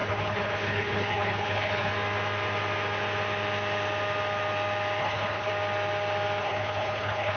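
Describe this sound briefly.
Felder Format 4 spindle moulder spinning a 220 mm steel Profil 45 raised-panel cutterhead at 6000 rpm: a steady machine hum with a whine above it, holding one pitch and level throughout.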